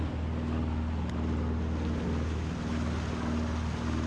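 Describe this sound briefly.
Fishing boat under way: its engine runs steadily beneath a loud rush of churning wake water and wind.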